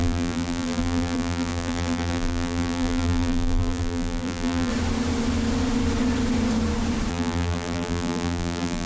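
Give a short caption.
Interior of a 2012 Nova LFS city bus under way: the engine and drivetrain running steadily with a low rumble and a steady hum, over noise from the tyres on the wet road.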